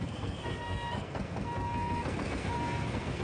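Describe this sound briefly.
Motorcycle and small van engines running as road traffic crosses a railway level crossing.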